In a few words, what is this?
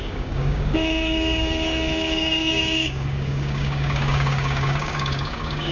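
car horn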